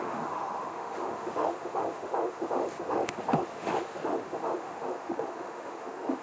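Fetal heartbeats of twins picked up through a handheld fetal Doppler: rapid whooshing pulses, several a second, over a steady hum. A couple of sharp clicks come about three and a half seconds in.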